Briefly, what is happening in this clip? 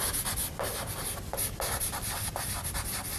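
Chalk writing on a blackboard, faint.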